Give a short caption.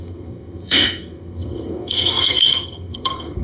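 Plastic attachments of a Xiaomi Mi Vacuum Cleaner Mini handheld vacuum being handled, pulled off and fitted onto its nozzle.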